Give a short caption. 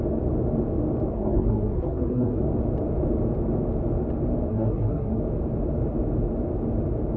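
Road noise of a car driving at speed on an expressway, recorded from inside by a dashboard camera: a steady tyre and engine rumble with a faint hum.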